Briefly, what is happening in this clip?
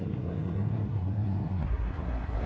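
Car engines running, a loud low sound with a steady, slowly falling tone.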